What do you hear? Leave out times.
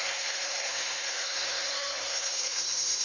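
Bosch PWS 750-115 angle grinder, a 750 W, 115 mm model, cutting through thick steel rebar with a metal-cutting disc. A steady high whine with continuous grinding of disc on steel.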